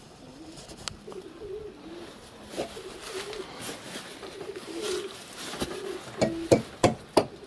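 Domestic pigeons cooing repeatedly, a low wavering call. Near the end, several sharp knocks.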